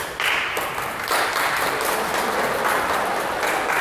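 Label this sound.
applause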